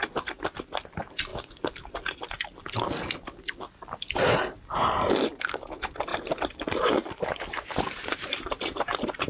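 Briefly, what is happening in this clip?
A person chewing and crunching on food from a bowl of spicy hotpot. Many small wet mouth clicks run on steadily, with louder bites a few times.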